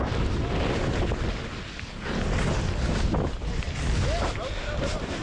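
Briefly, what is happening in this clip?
Wind buffeting the microphone while skiing fast downhill. Skis hiss and scrape through chopped-up snow, swelling several times with the turns.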